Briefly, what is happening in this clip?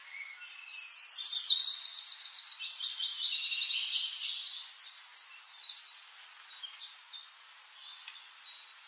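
Oriole nestlings begging at the nest.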